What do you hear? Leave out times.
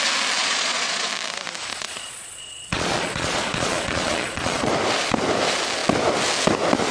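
A 500 g, 30-shot consumer fireworks cake firing: a rapid run of launch thumps and bursts.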